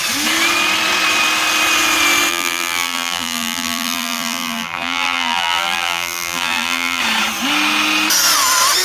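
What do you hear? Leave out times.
Small electric motors and gearboxes of a Huina radio-controlled excavator whining in short runs as the boom, arm and bucket move, each run rising and falling in pitch.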